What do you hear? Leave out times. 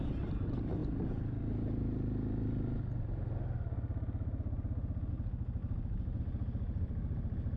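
ATV engine heard from the rider's seat, running under throttle.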